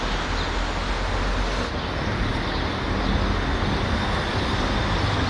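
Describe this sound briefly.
Road traffic: a steady hiss and rumble of vehicles driving past.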